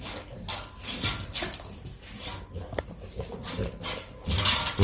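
Rottweiler eating from a stainless-steel bowl: irregular wet smacks and clicks of lapping and chewing. A short loud voice sounds near the end.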